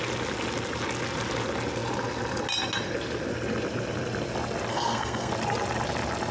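Pots of food boiling on a stovetop, bubbling steadily; the pot of rice is cooking in boiling water. About two and a half seconds in come two sharp clinks as a pot lid is handled.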